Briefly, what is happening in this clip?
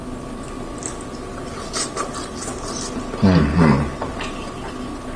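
Close-up eating sounds of a person eating a sauce-coated shrimp: wet lip smacks and sucking clicks scattered through.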